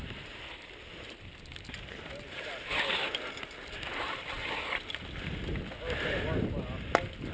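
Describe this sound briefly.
Mountain bike ride on a dirt trail heard from the rider's camera: tyres rolling and the bike rattling over the ground, with wind rushing on the microphone.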